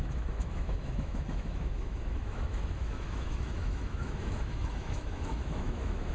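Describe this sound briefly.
Freight cars of a mixed manifest train (covered hoppers, tank cars and autorack cars) rolling past on steel rails: a steady rumble of wheels on track.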